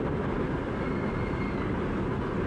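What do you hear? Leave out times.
A steady low rumble over the outdoor village ambience.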